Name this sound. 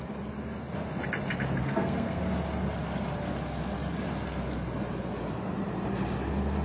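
wheel loader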